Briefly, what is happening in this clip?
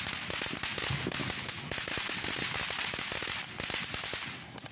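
Ground firework fountain spraying sparks with a steady hiss and a dense run of rapid crackling pops from its crackle effects.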